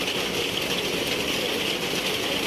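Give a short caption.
Heavy rain pouring steadily onto a paved open-air plaza and its rows of tables, a continuous even downpour.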